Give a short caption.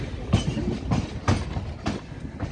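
Indian Railways passenger train running, heard from on board: a steady low rumble with irregular clacks and knocks as the wheels pass over rail joints.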